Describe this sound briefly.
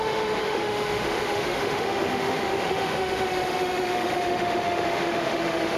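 Athens Metro electric train running into an underground station, with a loud rumble of wheels on rail. Over it, the whine of the traction motors falls slowly and steadily in pitch as the train slows.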